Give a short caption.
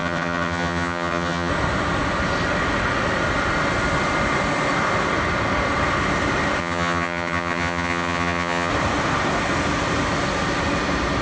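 Steady airport ramp noise from jet airliners idling and taxiing: a low rumble with several constant whining tones.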